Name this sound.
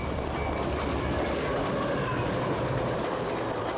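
passenger train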